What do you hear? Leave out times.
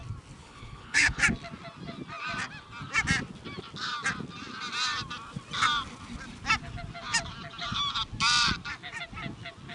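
A flock of barnacle geese calling.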